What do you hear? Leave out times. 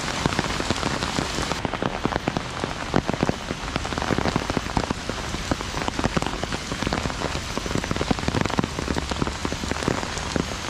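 Heavy rain falling on an umbrella held overhead: a dense, steady patter of countless drops.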